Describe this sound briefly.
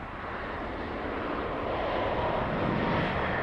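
Airbus A321-200 airliner's twin jet engines running, a steady rushing noise that grows gradually louder throughout.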